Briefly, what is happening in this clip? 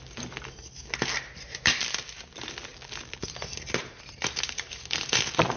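Bare hands crushing and crumbling Picsil gym chalk blocks (magnesium carbonate) into loose chalk powder: dense, continuous crunching and crackling.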